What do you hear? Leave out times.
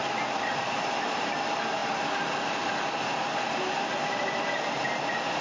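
Steady, loud drone with a constant whining tone, the running noise of a parked jet airliner and its ground equipment at the gate.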